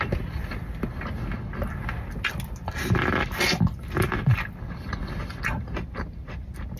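A person biting into and chewing a sauced ear of corn on the cob: scattered small bites, wet mouth clicks and chewing, busiest around three to four seconds in, with a couple of brief low hummed sounds there.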